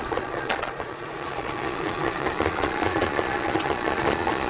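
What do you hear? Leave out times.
Electric stand mixer running, kneading bread dough in its steel bowl.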